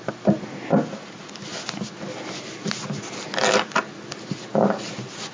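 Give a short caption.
Scattered clicks and knocks of an IKH BW015 brass padlock and its lockpicks being handled on a woven mat, with one sharp metallic click.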